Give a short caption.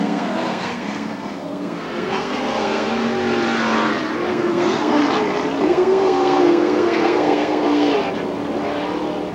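Several short-course off-road racing trucks' engines running hard at once, their pitch rising and falling as the drivers accelerate and lift through the turns.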